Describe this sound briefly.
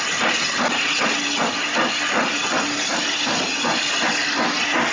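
Austerity 0-6-0 saddle tank steam locomotive pulling away with its train, exhaust chuffing in an even rhythm of beats over a hiss of steam.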